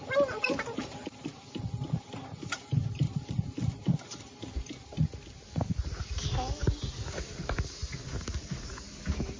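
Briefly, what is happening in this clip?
Footsteps on a treadmill belt: an uneven patter of soft knocks as sneakers strike the moving deck.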